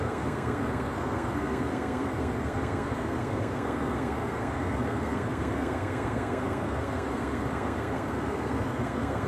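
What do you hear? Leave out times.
Steady rumble and hiss inside a truck cab as the truck drives slowly on a snow-covered road: engine and road noise, with no change through the stretch.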